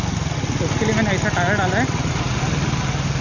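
Bajaj Pulsar 135's single-cylinder engine running steadily at low speed as the motorcycle rolls slowly over a dirt road shoulder.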